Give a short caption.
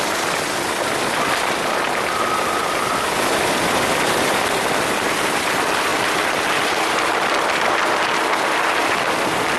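Racing kart running on track, its engine note rising and falling a few times under a steady loud rushing noise.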